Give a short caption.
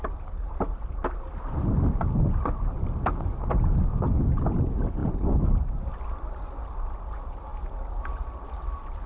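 Wind gusting over the microphone in waves of low rumble, with water splashing and scattered sharp ticks of spray, as a hydrofoil board rides down ocean swell.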